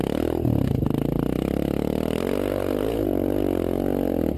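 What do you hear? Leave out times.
Single-cylinder motorcycle engine exhaust, revving up and down.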